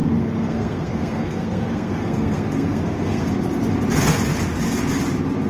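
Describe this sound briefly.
Interior ride noise of a 2015 Gillig 29-foot hybrid bus under way: the steady drone of its Cummins ISB6.7 diesel and Allison hybrid drivetrain, with pitch that drifts up and down as it changes speed.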